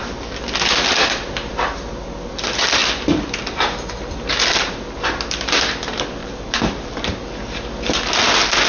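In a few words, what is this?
knife and plastic bag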